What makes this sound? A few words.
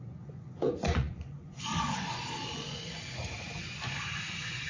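aerosol can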